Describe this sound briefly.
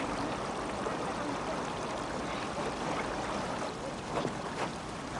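Shallow, ice-edged stream running over stones, a steady rush of water.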